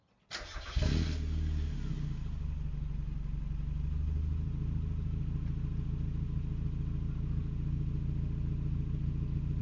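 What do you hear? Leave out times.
A 1990 Mazda Miata's 1.6-litre four-cylinder engine running through a Car Make Corn V-III dual-tip exhaust, heard at the tailpipes.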